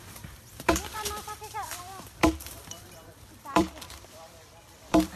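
Heavy chopping blows, four of them evenly spaced about one and a half seconds apart.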